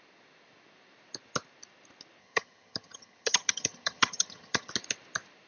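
Typing on a computer keyboard: a few scattered keystrokes, then a quicker run of typing from about three seconds in.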